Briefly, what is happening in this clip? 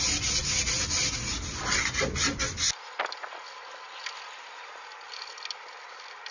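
A small right-angle disc sander whines as it scuffs the primed steel body of a 1954 VW Beetle.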